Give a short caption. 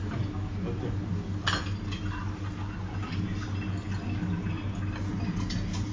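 Tableware clinking at a meal: scattered sharp clicks of cutlery against plates, over a steady low hum.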